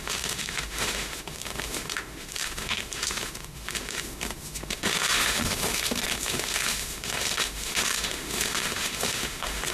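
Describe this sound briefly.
Gym chalk blocks crushed and crumbled by hand.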